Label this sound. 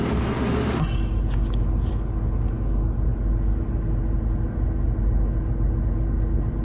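car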